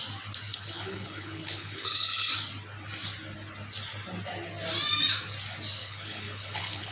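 An animal calls twice, about three seconds apart, each a short wavering call; the first is the louder. A steady low hum runs underneath.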